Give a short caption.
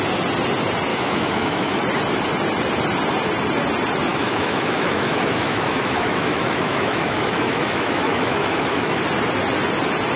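Floodwater from an overflowing lake tank rushing in white-water rapids over rocks and through brush: a loud, steady rush of water.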